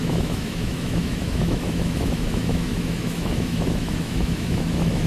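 Steady low rumble with a constant hum, even in level throughout.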